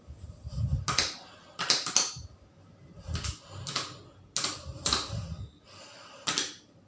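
Schindler elevator car buttons being pressed one after another, each press a sharp click, about nine in irregular succession.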